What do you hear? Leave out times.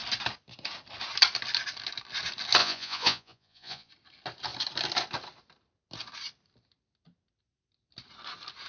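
Plastic packaging of a diecast model airliner being handled: a clear plastic tray and insert crinkling and scraping in irregular bursts, with a few short pauses.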